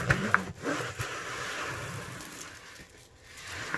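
A creased diamond-painting canvas in its plastic sleeve rubbed back and forth over the edge of a table to flatten it: a rasping, crinkling scrape in a few strokes, with a couple of sharp ticks near the start.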